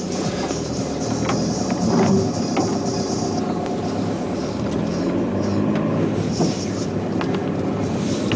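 Car driving slowly through wet slush, heard from inside the cabin: steady engine and tyre rumble, with scattered clicks and a sharper knock just under three seconds in.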